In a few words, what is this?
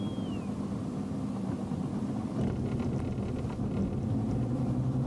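boat engine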